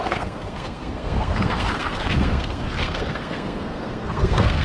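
Wind buffeting the microphone over small waves and shallow sea water splashing and lapping, with the gusts swelling louder near the end.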